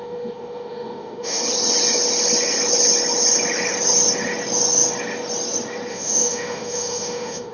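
Gravity-feed airbrush spraying paint: a hiss of air starts suddenly about a second in, holds steady, then swells and dips several times and cuts off near the end.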